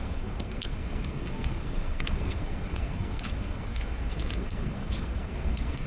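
Small plastic Kinder Surprise toy parts being handled and fitted together by hand: faint, irregular, sharp little plastic clicks.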